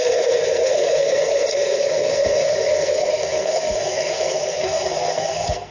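Tap water pouring into the open stainless-steel boiler of a Bellman CX-25P stovetop espresso maker, a steady splashing stream whose note climbs slightly as the boiler fills. The flow stops abruptly at the end as the tap is shut off.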